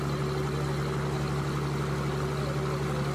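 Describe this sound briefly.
Tour boat's engine running steadily, a constant low hum with a few steady tones above it.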